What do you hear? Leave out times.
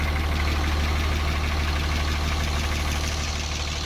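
3rd-gen Cummins common-rail turbo diesel idling steadily with its valve cover off, the open valve train adding to the diesel clatter.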